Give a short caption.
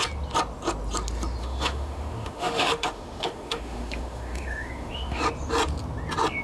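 A small spatula scraping and tapping on balsa wood in many short, irregular strokes, spreading glue onto the model's formers, with a few faint squeaks.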